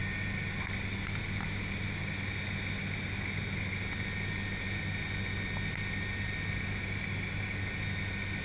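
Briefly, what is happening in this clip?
Helicopter cabin noise: the steady drone of the engine and rotor with a low hum, heard from inside the cabin. Sharp clicks cut through it.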